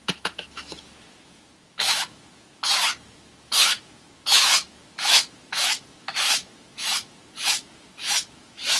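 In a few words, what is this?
paintbrush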